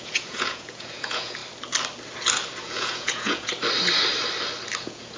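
Close-up chewing of a crisp potato chip: irregular sharp crunches, with a denser stretch of crunching about three and a half seconds in.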